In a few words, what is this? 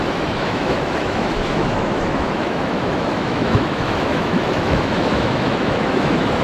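river rapids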